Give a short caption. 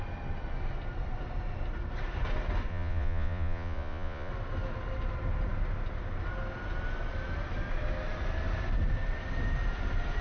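Electric drive motors of the all-electric Peterbilt Model 579 truck whirring while it drives, heard inside the cab over road noise: a whine that slowly rises and falls in pitch with speed.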